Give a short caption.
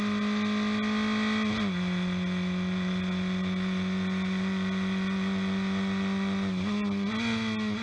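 On-board sound of a Formula Ford 1600 race car's Honda Fit four-cylinder engine running hard.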